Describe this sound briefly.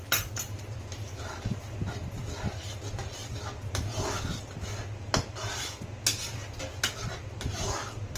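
A flat metal spatula stirring and scraping thick gravy around an aluminium kadhai, with irregular clinks and scrapes of metal on the pan. A steady low hum runs underneath.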